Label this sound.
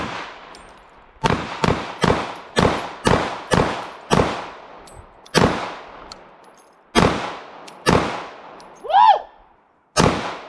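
pistol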